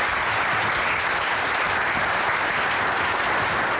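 Conference audience applauding, steady clapping that bursts in all at once as the keynote address ends.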